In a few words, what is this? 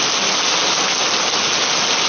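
rain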